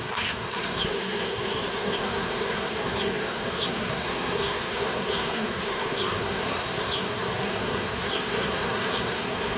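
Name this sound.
honeybees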